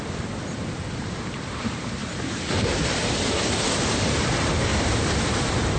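Steady rushing of sea surf and wind, with one louder surge about three seconds in, starting to fade out at the end.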